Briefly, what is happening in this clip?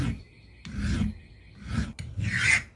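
Hand file rasping on the steel head of a sledgehammer clamped in a vise.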